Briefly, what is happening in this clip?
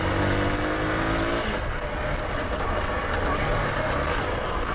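Hero Xpulse 200 motorcycle's single-cylinder engine under way on an off-road trail.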